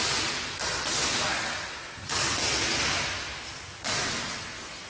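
Gloved punches landing on a heavy punching bag, about six heavy thuds at irregular spacing, each ringing on in a long echo of a large, bare hall.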